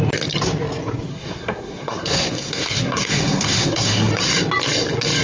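Hard jaggery-sesame rewari pieces clicking into an aluminium karahi of sesame seeds. From about two seconds in, a wooden spatula stirs them round the pan with a steady run of scraping strokes, seeds and candy rasping against the metal.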